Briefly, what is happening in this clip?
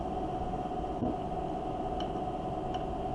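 Steady background hum in a small room.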